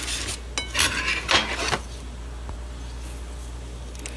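Aluminum foil rustling and a fork working into a foil-wrapped sweet potato baked in coals: a few short rustles in the first two seconds, with one sharp click about one and a half seconds in.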